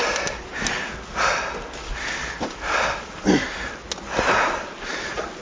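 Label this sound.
breathing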